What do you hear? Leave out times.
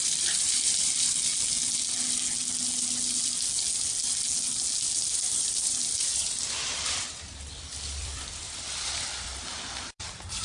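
Garden hose spray nozzle shooting water onto stone paving, a steady hiss of spray.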